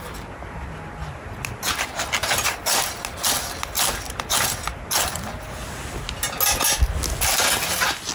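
Irregular light clicks and clinks of objects being handled, about one or two a second, with a low rumble from handling at times.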